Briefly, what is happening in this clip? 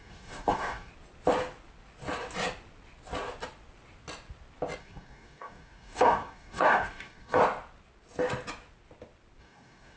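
Kitchen knife cutting tomatoes on a wooden cutting board: irregular sharp knocks of the blade striking the board, in groups.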